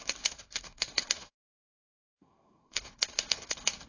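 Two quick runs of sharp clicks, about seven a second. The first run stops about one and a half seconds in, and a second shorter run comes near the end.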